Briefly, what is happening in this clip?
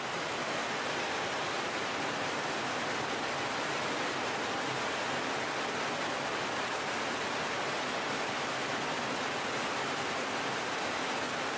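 Mountain waterfall cascading over rocks into a pool: a steady rushing of water.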